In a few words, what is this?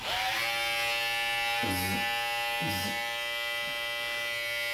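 hair clippers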